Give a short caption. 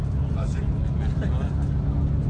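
Steady low rumble of a moving coach, engine and road noise heard from inside the passenger cabin.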